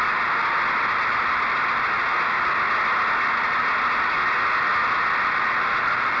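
Wright Stander stand-on mower running steadily, its Kawasaki FS600V V-twin engine and cutting deck driving through a thick layer of dry leaves.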